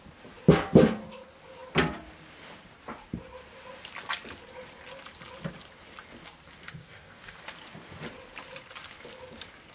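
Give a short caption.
A thick, wet mash of vegetables and grain being stirred in an enamel pot, with sloshing and squelching and scattered sharp knocks of the stirring utensils against the pot.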